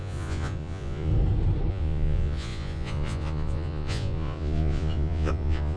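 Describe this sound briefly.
Kenworth T680 semi truck's PACCAR diesel engine running with a steady low rumble, with scattered clicks and knocks over it.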